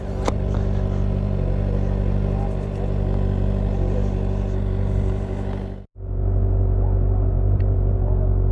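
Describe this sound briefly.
Kawasaki ZX-6R 636's inline-four engine running steadily at low revs, with small swells in level.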